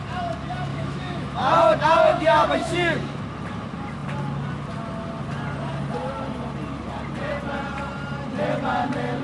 Sudanese Protest, Calgary City Hall
Sudanese-Canadian protest of Omar-Al Bashir
5 June 2011, ~05:00